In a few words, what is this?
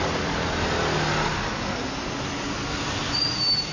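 squeal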